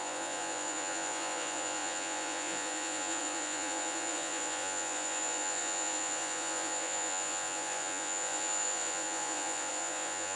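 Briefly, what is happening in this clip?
Mini lathe running steadily while a carbide-insert tool turns a 50 mm cast iron bar.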